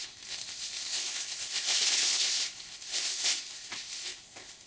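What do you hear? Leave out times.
Clear plastic packaging bags crinkling and rustling in irregular bursts as they are handled and opened to unwrap gloves.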